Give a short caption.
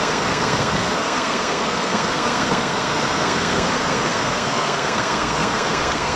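Steady rushing noise of a fast-flowing river current.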